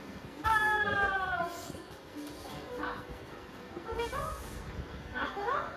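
A child's high whining cry falling in pitch about half a second in, then shorter rising cries near the end, with a brief hiss between them.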